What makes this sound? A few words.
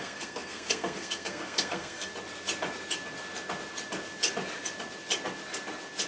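footsteps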